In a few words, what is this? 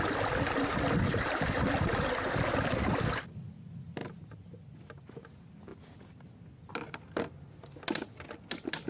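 stream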